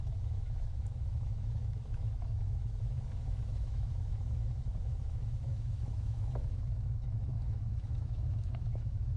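Steady low rumble of wind buffeting the microphone of a camera riding on a moving bicycle, with tyres on the gravel road beneath it. A few light ticks come through, about six and a half seconds in and again near the end.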